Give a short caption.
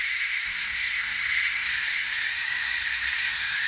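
Zipline trolley pulleys running along a steel cable, making a whirring whine.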